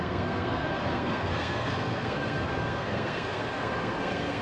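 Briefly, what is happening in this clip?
Boeing 757's twin turbofan engines spooling up for take-off.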